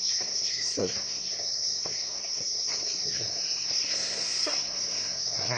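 A steady, high-pitched insect chorus droning without a break.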